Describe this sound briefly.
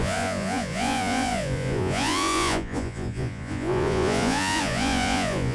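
FPV quadcopter's brushless motors and propellers whining, heard from the onboard camera, the pitch rising and falling quickly with each throttle change.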